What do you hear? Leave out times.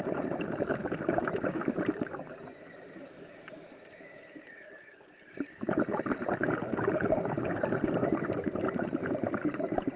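Scuba diver breathing through a regulator underwater.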